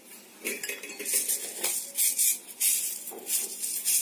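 Kitchen utensils clinking and rattling in a string of short knocks, with one sharp click about two seconds in: a spoon knocking against containers while ingredients are handled.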